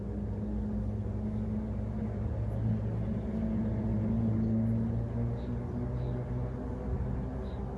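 A low, steady motor hum that swells a little around the middle and then settles back.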